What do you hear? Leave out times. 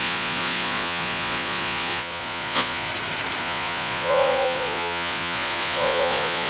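Beef cubes and bell peppers sizzling in hot oil in a wok, a steady hiss, with a few sharp clicks of chopsticks against the wok as the food is stirred.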